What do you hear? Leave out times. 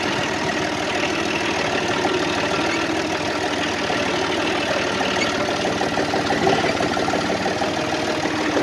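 Green farm tractor's engine running steadily, heard from the driver's seat as the loader tractor is driven over dirt.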